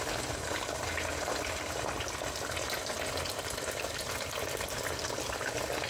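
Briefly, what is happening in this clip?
Whole fish frying in shallow oil in a nonstick pan.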